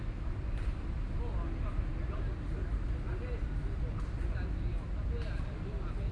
Taipei Botanical Garden - Hot and humid afternoon
Hot and humid afternoon, Foreign caregivers and people coming and going, Sony PCM D50 + Soundman OKM II
Zhongzheng District, Taipei City, Taiwan, 13 September 2013, ~17:00